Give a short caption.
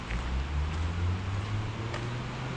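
A car going by on the street.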